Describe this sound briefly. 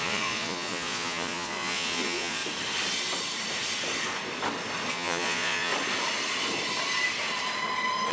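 Locomotive rolling along jointed track, with the steady rumble of its running gear and a high wheel squeal on the curving rail that comes and goes, over light clicks from rail joints.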